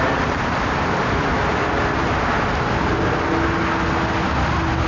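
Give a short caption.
Steady outdoor background rumble like distant traffic.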